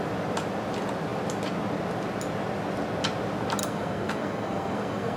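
Light metallic clicks and ticks, about eight of them at irregular intervals, as the cylinder-head bolts of a small Briggs & Stratton engine are worked loose and laid on the bench. A steady low hum underlies them.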